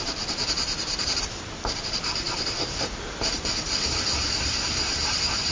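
Pencil shading on paper: a faint, steady scratchy rubbing as dark layers are built up, with two brief pauses, one about one and a half seconds in and one about three seconds in.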